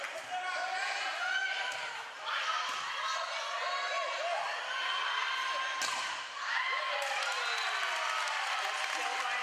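Volleyball rally in a gym: several sharp smacks of the ball being hit and striking the floor, the loudest about six seconds in, over continual shouting from players and spectators.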